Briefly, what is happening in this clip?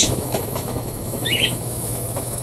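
Small pet parrots, budgerigars and cockatiels, chirping.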